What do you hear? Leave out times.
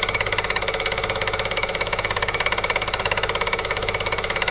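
A machine running steadily.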